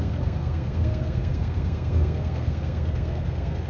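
Low, steady background rumble with a faint haze of noise above it.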